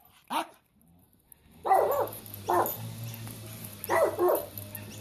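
Several Jack Russell terriers barking in short runs, about six barks, at the sound of a lawn mower, which runs as a steady low hum behind them from about one and a half seconds in.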